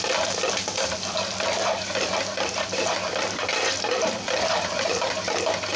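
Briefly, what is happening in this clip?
Chopped garlic sizzling and crackling in hot oil in a metal frying pan while a metal spoon stirs it, with irregular clicks of spoon against pan.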